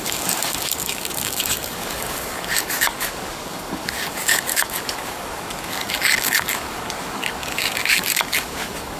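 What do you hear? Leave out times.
Knife cutting a red onion on a wooden board: crisp crunches as the blade goes through and knocks of the blade on the board.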